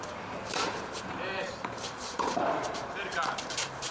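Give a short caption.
Tennis ball struck by rackets in a baseline rally.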